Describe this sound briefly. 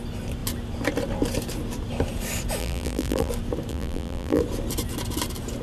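Loose Lego bricks clicking and clattering faintly as hands sort through a pile of pieces on a wooden table.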